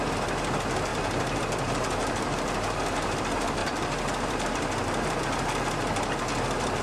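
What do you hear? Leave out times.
LeBlond 1610 Servo Shift heavy-duty engine lathe running under power with its spindle turning at speed: a steady, loud mechanical running noise from the geared headstock and drive, with a gear whine over it.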